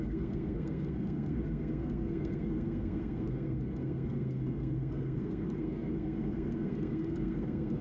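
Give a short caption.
Steady drone of a Boeing 737-800's CFM56-7B engines and airflow heard inside the passenger cabin.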